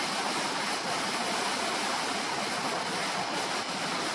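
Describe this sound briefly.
Steady wind rushing over the microphone of a shoulder-mounted camera on a moving scooter: an even, unbroken rush of noise.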